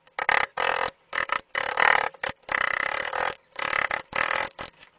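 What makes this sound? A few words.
rotary tool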